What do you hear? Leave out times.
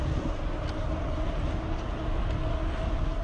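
Steady wind noise buffeting the microphone of a camera on a moving mountain bike, with tyre-on-asphalt road noise and a faint steady hum underneath.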